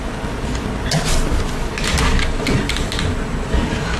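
Clicking at a computer: a few sharp separate clicks over quiet room tone, the loudest about one and two seconds in, followed by a quick run of lighter taps.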